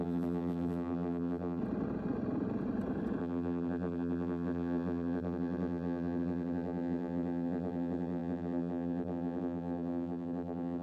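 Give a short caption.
Electric motor and gear drivetrain of a Traxxas TRX-4 1:10-scale RC crawler whining steadily as it crawls up rock.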